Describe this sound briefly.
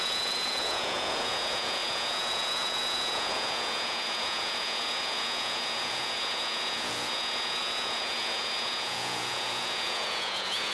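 X550 quadcopter's electric motors and propellers running at cruise throttle: a steady high-pitched whine over a hiss, heard through the FPV downlink audio.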